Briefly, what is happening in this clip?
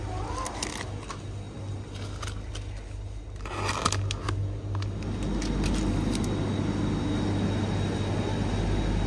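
Shop ambience with a steady electrical hum, and scattered clicks, knocks and rustles of drink bottles, snack packets and a can being handled on wire shelves.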